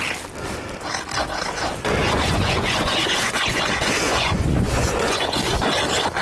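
Homemade hand ice saw rasping back and forth through thick lake ice, a coarse scraping grind. It gets abruptly louder about two seconds in.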